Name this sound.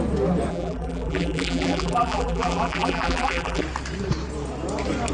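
football kick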